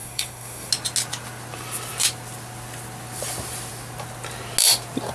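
Scattered light clicks and taps of hard plastic and metal as freediving-fin parts and tools are handled on a worktable, with one louder clack about five seconds in.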